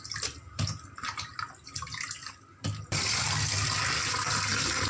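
Light clinks and splashes as washed raw chicken pieces are handled on a steel plate in a stainless-steel sink. About three seconds in, the kitchen tap gushes water onto a steel plate held under it, a steady loud splashing that stops just before the end.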